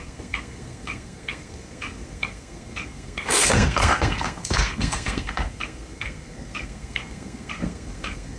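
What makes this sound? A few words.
dog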